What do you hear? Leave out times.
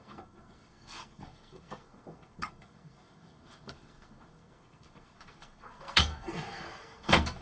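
A PEX crimping tool being worked onto fittings in a cramped space: repeated clicks and knocks of the tool's jaws and handles against the pipe and fittings.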